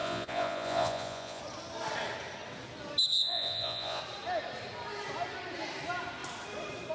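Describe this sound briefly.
Echoing gym sound of a youth basketball game.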